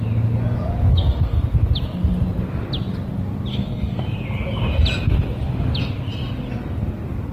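A bird calling faintly, with short, high chirps that slide downward, repeated about once a second, over a low rumble.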